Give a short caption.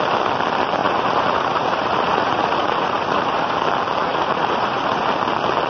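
Heavy rain falling steadily on clay-tiled roofs: a dense, even hiss with no breaks.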